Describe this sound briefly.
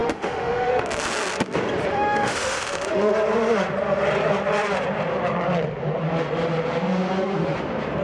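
Rally car engine revving hard at speed, mixed with sharp bangs and crackling bursts from firecrackers and flares among the spectators, and crowd voices shouting.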